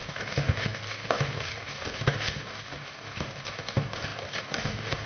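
Wire whisk beating a thick mixture of soft butter, sugar, oil and egg in a plastic bowl: quick, irregular scrapes and clicks of the wires against the bowl as the ingredients are mixed until smooth.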